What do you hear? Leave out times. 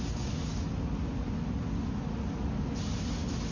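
Gravity-feed paint spray gun hissing as pearl white paint is sprayed onto car bumpers. The hiss drops out briefly several times where the trigger is let off between passes, over a steady low rumble.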